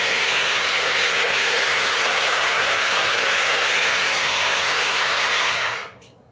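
HO-scale Piko model train running fast on sectional track, a steady hiss of its motor and wheels on the rails. About six seconds in it cuts off sharply: a DCC emergency stop cuts the power and the train halts.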